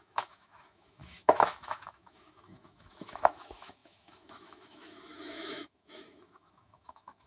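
Kittens play-fighting on a wooden floor: faint scattered scratches, scuffs and taps of paws, with a breathy rushing noise that builds for about a second and cuts off suddenly just past halfway.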